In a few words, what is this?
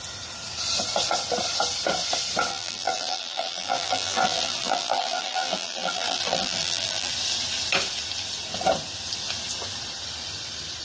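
frying garlic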